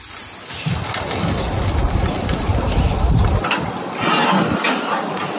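A few faint, scattered clicks and light metallic knocks of a wire fish-grilling basket being handled on a grill grate, with a low rumble through the middle.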